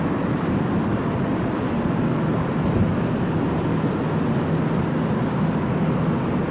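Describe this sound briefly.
Steady drone of a train's diesel engine running at idle, a low hum under a broad rumble.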